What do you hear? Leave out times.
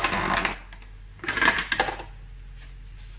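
Clear plastic splash guard being lifted off a stand mixer's steel bowl and handled, giving short plastic clatters and rattles in three quick bursts.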